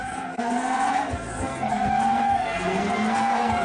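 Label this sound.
car engine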